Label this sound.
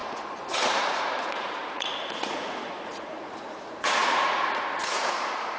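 badminton racket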